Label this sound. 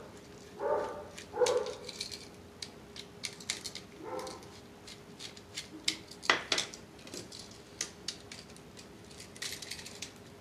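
dog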